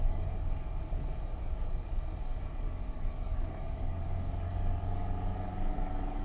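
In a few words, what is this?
car engine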